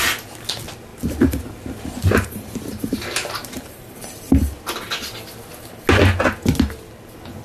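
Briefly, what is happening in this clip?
Hands-on crepe plating.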